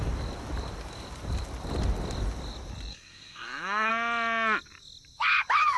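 A rumbling noise for about four seconds, then a single drawn-out animal call lasting about a second that holds its pitch and then drops, followed by two short calls that rise and fall in pitch.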